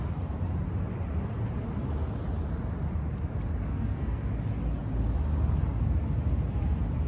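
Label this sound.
road traffic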